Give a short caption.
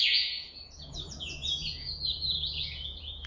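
Dense, high bird-like chirping in long stretches that switch on and off abruptly.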